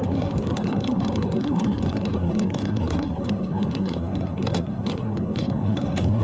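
A car driving steadily on a wet road, its engine and tyre noise heard together with wind on the outside of the car, with two short clicks about four and a half and six seconds in.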